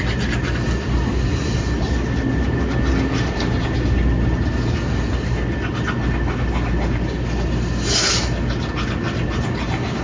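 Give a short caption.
Toothbrush scrubbing teeth, a faint soft bristle brushing.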